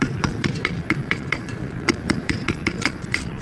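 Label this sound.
hatchet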